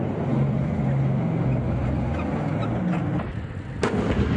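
Tank engine running with a steady low drone as the tank drives, then a sharp, loud bang about four seconds in.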